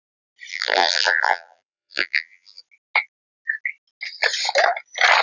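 Paper rustling and crinkling as it is handled, with a few light clicks, then a glue stick rubbed back and forth across paper near the end.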